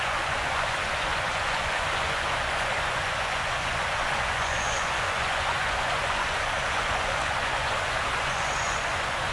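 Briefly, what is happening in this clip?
Yarra River water running with a steady rushing hiss.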